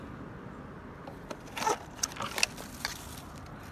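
Clear plastic tubs being handled and opened, giving a run of short sharp plastic clicks and crackles between about one and two and a half seconds in, over a steady background hiss.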